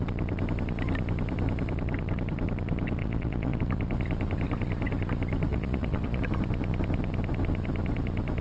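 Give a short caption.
Muffled underwater ambience picked up by a GoPro in its waterproof housing: a steady low rumble and hiss, with faint small clicks now and then.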